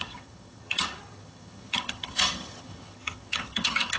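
A small plastic scooper clicking and scraping against the bowl of a plastic toy toilet as it is swirled around in water: a few irregular sharp clicks, the loudest about two and a half seconds in, then a quick flurry of clicks near the end.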